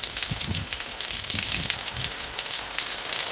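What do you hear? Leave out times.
Rain falling steadily: a dense hiss of countless drops pattering on surfaces.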